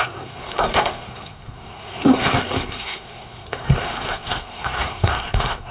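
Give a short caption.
A few sharp clicks as a paint tube is handled and squeezed.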